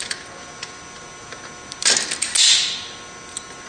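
Spring-loaded hand wire stripper gripping a wire and pulling the insulation off its end: a quick burst of clicks and a snap about two seconds in, as the jaws clamp and spring open.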